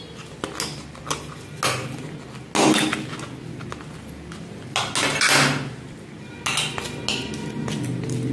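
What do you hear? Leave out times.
Irregular sharp clicks and knocks of small clear plastic slime tubs being handled and tipped out over a glass bowl of slime, about a dozen in all.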